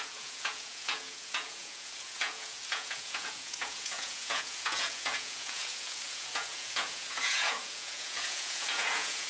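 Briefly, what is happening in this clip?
Meat sizzling on a hot Blackstone flat-top steel griddle while a metal spatula chops and scrapes it: repeated sharp clacks of the spatula on the griddle plate over a steady frying hiss.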